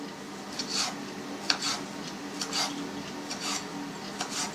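Kitchen knife dicing pork back fat into small cubes on a plastic cutting board: a run of short, crisp chopping strokes, about one or two a second.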